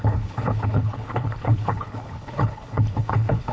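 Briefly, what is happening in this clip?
Kayak being paddled with a double-bladed paddle: blades dipping and splashing stroke after stroke, with low knocks and water sloshing against the hull.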